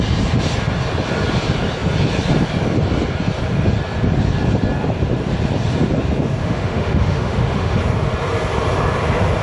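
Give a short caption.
Irkut MC-21-300 airliner's geared turbofans running at low power as it taxis, a steady rumble.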